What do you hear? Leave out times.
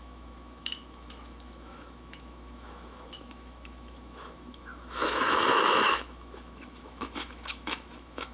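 A person eating ramyun noodles.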